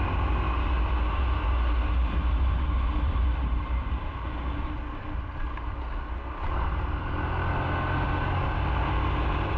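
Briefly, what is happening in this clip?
Motorcycle engine running while under way, with a heavy low wind rumble on the microphone.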